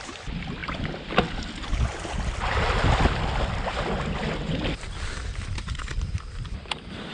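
Wind buffeting the microphone and water rushing past a fishing kayak under way on the lake, a steady low rumble that swells for about a second near the middle. A few sharp clicks stand out, one near the start and one near the end.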